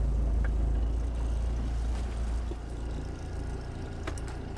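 Sailboat's inboard diesel engine running with a steady low drone that eases down as it is throttled back to idle, then stops at the very end, shut down so the boat can sail. A single click comes shortly before it stops.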